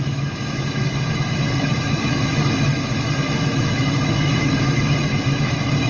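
Amal gas burner firing into a gas-bottle heat-treating forge: a steady low roar of the flame, set to a rich mixture.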